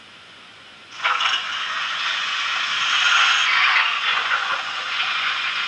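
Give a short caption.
HO-scale DRG Class 44 steam locomotive model's DCC sound decoder playing steam hiss through its small onboard speaker.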